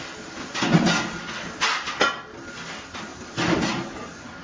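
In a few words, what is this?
metal lathe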